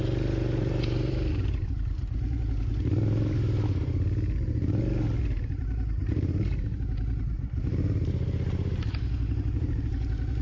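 Suzuki V-Strom 650's V-twin engine running as the bike is ridden along a muddy track, its revs rising and falling with the throttle. A few sharp clicks sound over it.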